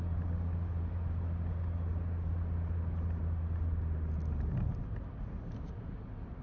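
Cabin sound of a Chevrolet Corsa at highway speed: a steady low engine drone over road and tyre noise. About four and a half seconds in, the drone stops abruptly and the sound drops to a quieter rush of road noise.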